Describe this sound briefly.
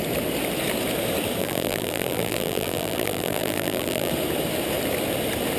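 Floodwater rushing and churning over a weir, heard as a steady, muffled rumble through a GoPro's waterproof housing with the camera at and under the water surface.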